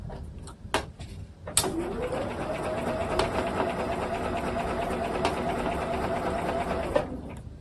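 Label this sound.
sewing machine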